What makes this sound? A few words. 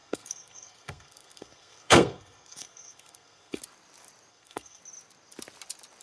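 footsteps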